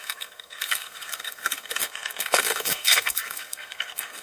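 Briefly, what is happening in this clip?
Pliers gripping and bending heavy stainless steel wire around a metal shaft held in a vise: scattered sharp clicks and ticks of steel on steel, a few of them louder snaps.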